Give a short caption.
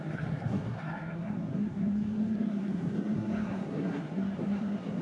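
Audi RS4 engine at full throttle in third gear, heard from inside the cabin over road and wind noise. The revs ease slightly through the corner.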